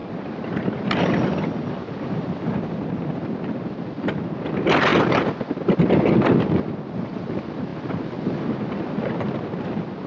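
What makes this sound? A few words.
wind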